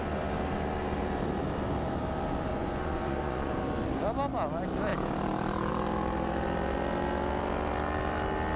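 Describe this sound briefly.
Kawasaki Z250 motorcycle's parallel-twin engine running under way, heard from the rider's camera with wind rushing over the microphone.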